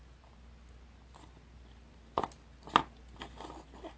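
Wooden craft sticks being handled and pressed together by hand: after a quiet stretch, two light clicks about half a second apart, then faint rustling of the sticks on wax paper.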